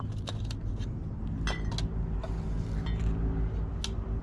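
A few light clinks and taps of glass and ceramic items being picked up and set down on a table, over a steady low engine hum.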